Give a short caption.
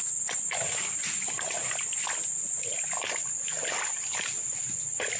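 A hand working in a small muddy, water-filled hole among dead leaves: irregular squelches, sloshes and leaf rustles. Over them runs a steady high drone of insects.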